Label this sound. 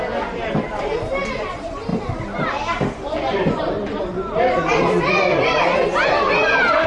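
children shouting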